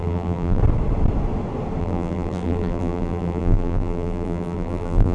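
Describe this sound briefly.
Steady low rumble of a moving third-class passenger train, heard from inside the carriage as the wheels run on the rails.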